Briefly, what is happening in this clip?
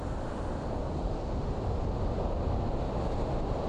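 Hurricane eyewall wind blowing hard in a loud, steady rush, with a deep rumble where it buffets the microphone.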